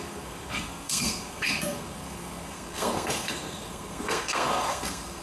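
Metal handling sounds at a bench vise: a metal insert plate being set in the vise jaws and a hand file laid against it, with sharp metal knocks about a second and a half and one and a half seconds in and longer scraping sounds near the middle and toward the end.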